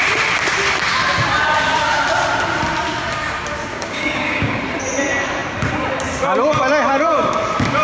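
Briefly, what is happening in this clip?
A basketball being dribbled and bouncing on a hard court in a children's game, with repeated short impacts, amid shouting voices of players and onlookers.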